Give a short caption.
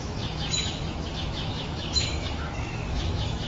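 Birds chirping.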